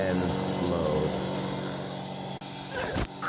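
Electric space heater's fan humming steadily under a man's drawn-out, wavering voice. The hum stops abruptly about two and a half seconds in, followed by a single sharp thump and a few short vocal sounds.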